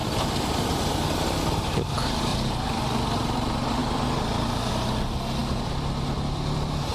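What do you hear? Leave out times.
Motorcycle engine running steadily under way, with wind rushing over the helmet-mounted microphone. The engine note shifts a little as the bike moves through traffic.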